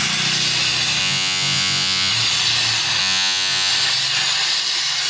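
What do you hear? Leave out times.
Gas torch flame blowing a steady hiss as it heats a rivet on a truck chassis rail, the heating stage before the rivet head is formed. A faint low hum runs underneath.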